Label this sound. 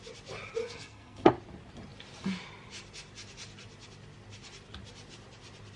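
salt shaker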